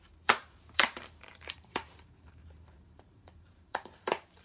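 Stiff plastic packaging crinkling and crackling in the hands as a collectible coin is taken out, a handful of sharp crackles, the loudest about half a second and a second in and two more near the end.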